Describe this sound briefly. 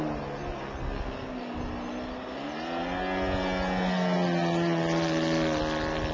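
Engine of a SeaGull Decathlon radio-controlled model airplane opening up for takeoff and running hard in flight.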